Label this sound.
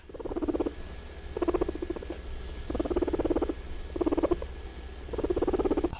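guinea pig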